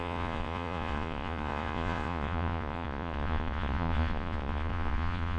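Steady city road traffic noise with a deep rumble. A faint high whine sits over it for the first two seconds or so.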